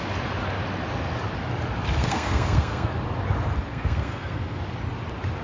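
Wind buffeting a phone microphone: a steady rushing hiss with irregular low rumbling gusts.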